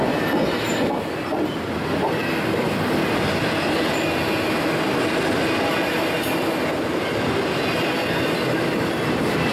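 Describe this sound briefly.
Freight train of double-stack container well cars rolling past, making a steady noise of steel wheels on rail, with thin high tones of wheel squeal running through it.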